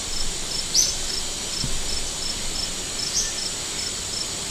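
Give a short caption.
Steady insect chorus.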